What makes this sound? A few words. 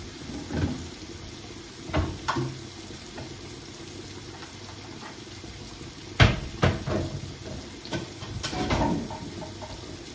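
frying pan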